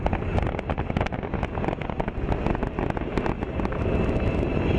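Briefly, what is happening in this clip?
Fireworks display: a rapid string of cracks and bangs over a continuous low rumble.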